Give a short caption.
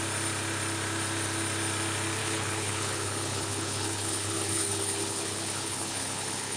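Detroit Diesel 4-53T, a mechanically governed four-cylinder two-stroke turbo diesel, running steadily at a constant speed on an engine dyno.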